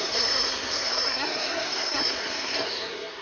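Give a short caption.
Shark DuoClean Lift-Away UV850 upright vacuum running on its hard-floor setting: a steady high whine over the rush of air.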